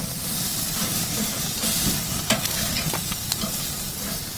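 Porterhouse steak searing over open charcoal flames on a kamado grill, sizzling steadily as its fat drips onto the hot coals. A few sharp crackles pop through the sizzle, the clearest about halfway through.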